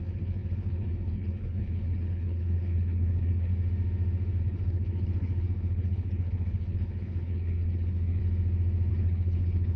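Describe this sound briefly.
Stadler GTW-D diesel-electric railcar's diesel engines running steadily under power, heard from a seat beside the engine compartment as a loud, even low hum with steady overtones.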